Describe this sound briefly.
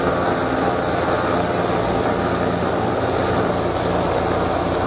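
13-horsepower high-pressure washer running steadily under load: a continuous engine drone with the hiss of its double-barrel water jets blasting plywood.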